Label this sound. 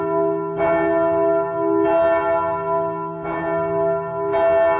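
church bell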